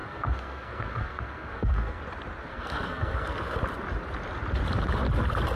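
Water lapping and splashing around a stand-up paddleboard as it is paddled, with a low wind rumble on the microphone. There is a dull knock about two seconds in, and the water sound grows fuller from about halfway.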